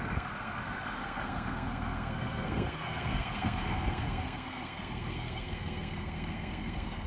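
A pickup truck's engine running steadily at low speed as the truck drives past towing a gooseneck flatbed trailer. The sound gets louder and rougher around two and a half to four seconds in.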